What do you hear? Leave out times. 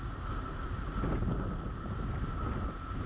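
Heavy wind buffeting the microphone on a fast downhill ride, a dense steady rumble, with a thin, steady high-pitched whine running underneath.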